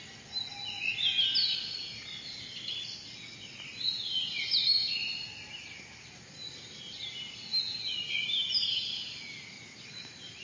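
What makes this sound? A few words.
birds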